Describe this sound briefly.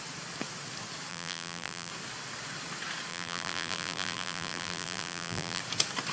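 Rainwater dripping and pattering after a shower.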